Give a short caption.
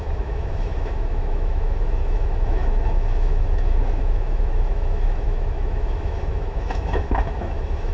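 Tobu 6050-series electric train standing at a station, not moving: the steady low hum and whir of its onboard equipment.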